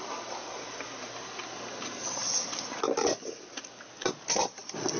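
A hissing slurp of hot miso soup sipped from a wooden bowl about two seconds in, then a few sharp knocks of tableware, the loudest one about three seconds in, as the bowl and chopsticks are handled.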